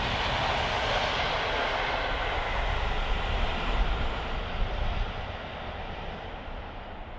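Passenger train coaches rolling past at speed on the rails, then receding: a steady rush of wheel noise that fades away over the last few seconds.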